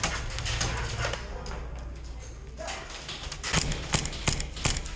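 Airsoft pistol fired about five times in quick succession, sharp cracks roughly three a second in the last couple of seconds. Before them comes a busy stretch of rustling and clatter.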